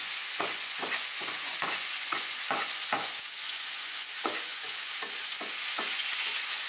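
Sliced chorizo and garlic sizzling in a hot frying pan as a spatula stirs them, its strokes scraping and tapping against the pan about two to three times a second, with a short pause midway. The chorizo is frying until it browns and crisps on the outside.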